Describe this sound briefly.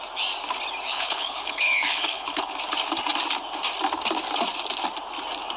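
Birds chirping and calling, many short calls scattered throughout, over a steady background noise.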